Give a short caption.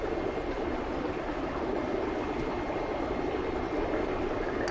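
Steady rush of water circulating through seafood holding tanks.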